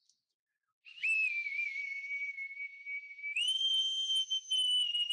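Boatswain's call (bosun's pipe) piped as a salute: a shrill note held for about two seconds, stepping up to a higher note for about two seconds and dropping back near the end.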